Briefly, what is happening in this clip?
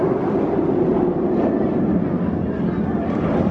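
Steel inverted roller coaster train running along its track.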